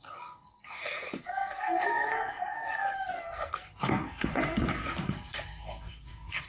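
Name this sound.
animal call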